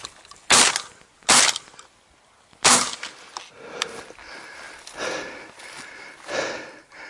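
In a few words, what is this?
shotgun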